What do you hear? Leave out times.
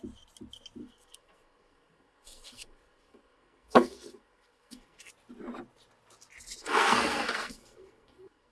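Small handling noises from the restored axe and its paracord-wrapped handle in gloved hands.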